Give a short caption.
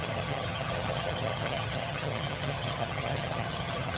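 An aquarium pump runs steadily with a constant low hum, with water trickling and splashing.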